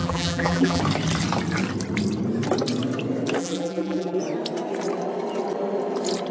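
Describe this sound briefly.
Water sloshing and dripping as raw chicken pieces are handled and lifted out of a basin of water in a stainless steel sink, with scattered sharp drips and clicks.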